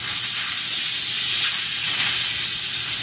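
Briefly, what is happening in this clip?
Oxy-fuel cutting torch hissing steadily as it cuts through steel plate.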